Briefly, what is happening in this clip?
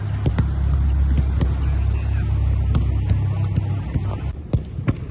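Footballs being kicked on a grass pitch.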